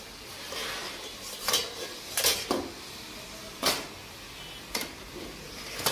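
Metal ladle clanking and scraping against steel karahi woks in a handful of irregular strikes, over a steady hiss of mutton frying in oil.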